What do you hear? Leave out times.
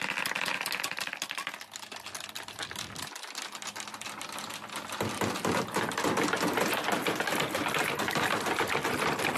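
Dozens of hard balls, orange Dragon Ball replica balls among them, rolling and clattering down a marble run of metal sheeting, gutters and wooden chutes: a dense, rapid clicking.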